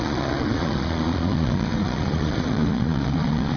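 Engines of several American Stock dirt-track race cars running hard as the pack races around the oval: a loud, steady drone whose pitch wavers up and down as the cars go through the turn.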